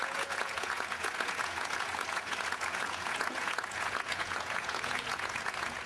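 Spectators applauding steadily with many overlapping hand claps after the final point of a tennis match.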